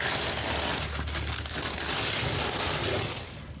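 Thin tissue-paper wrapping crinkling and rustling as hands pull it open from around a stack of paper pads, in quick, irregular rustles that fade near the end.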